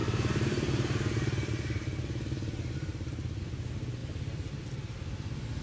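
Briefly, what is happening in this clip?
Low engine rumble of passing motor vehicles.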